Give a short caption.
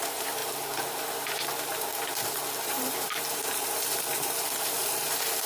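Blue crabs being dropped one at a time into a hot pan of sautéing garlic, ginger and onion: a steady sizzle with irregular sharp clicks of shell against pan.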